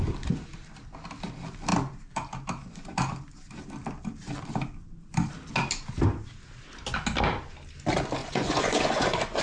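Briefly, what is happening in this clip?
Irregular clicks, snips and knocks of hand tools: wire cutters snipping the house wiring short in the outlet boxes, and tools and parts clattering as they are handled and set down.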